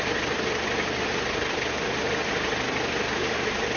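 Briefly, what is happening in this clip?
A steady mechanical hum with a constant tone and hiss, like a motor running evenly, unchanged throughout.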